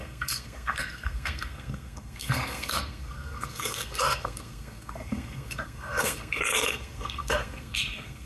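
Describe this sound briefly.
A person chewing and biting mouthfuls of ripe mango flesh, with irregular short mouth clicks and smacks throughout.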